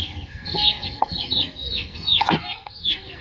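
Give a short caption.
Chicks peeping.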